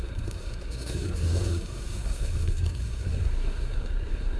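Car engine running at idle, a deep, steady note heard from inside a car's cabin.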